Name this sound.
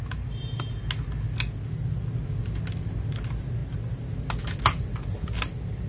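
mechanical keyboard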